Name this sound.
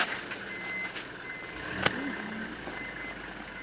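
reversing alarm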